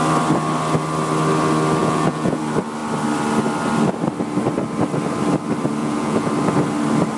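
Small motorboat's engine running steadily while under way, with wind buffeting the microphone. About two seconds in the engine note changes and the gusty, choppy wind noise grows.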